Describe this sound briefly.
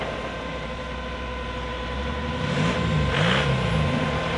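Off-road competition buggy's engine revving hard, its pitch rising and falling again and again as it claws up a steep dirt slope.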